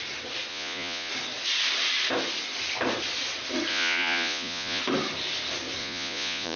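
A board duster wiping marker writing off a whiteboard in a series of short scrubbing strokes.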